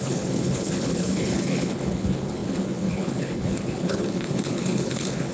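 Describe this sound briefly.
Pancakes cooking on a flat-top griddle, giving a faint sizzle, with a few light clicks as a pancake is lifted and turned by hand.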